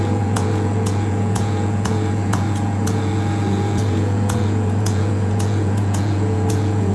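Facial treatment machine running with a steady low electrical hum while its corded handpiece is worked over the face, with light clicks about twice a second.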